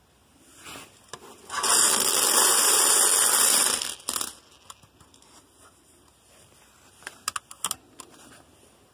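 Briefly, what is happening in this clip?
A large heap of small round plastic Lego dots pouring out of a Lego build into a plastic tub.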